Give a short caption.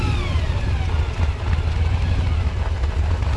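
A car engine running with a steady low rumble.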